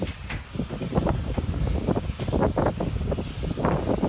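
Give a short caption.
Footsteps climbing a ship's gangway: a series of irregular knocks, with wind buffeting the microphone.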